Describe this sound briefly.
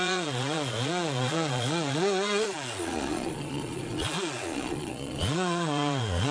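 Gas chainsaw cutting a large ash log with a dull chain, its engine speed wavering up and down as it bogs in the cut.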